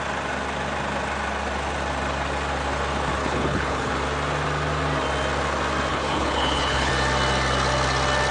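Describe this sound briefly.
Caterpillar 216B skid steer's diesel engine running steadily as the machine drives and turns.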